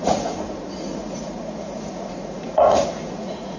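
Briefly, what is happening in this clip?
A few sharp knocks and clicks as a can of condensed milk is opened and handled with a plastic measuring cup over a wooden cutting board.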